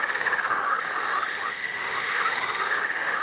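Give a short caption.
A dense chorus of many frogs croaking together without a break. A high, fast, regular pulsing runs above it throughout.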